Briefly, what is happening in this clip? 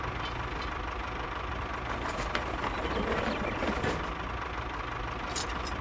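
Engine idling steadily.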